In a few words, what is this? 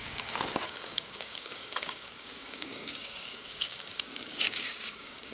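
leaves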